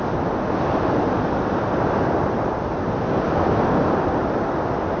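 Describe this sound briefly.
Small waves breaking and washing up a sandy beach: a continuous surf wash that swells a little as each wave comes in.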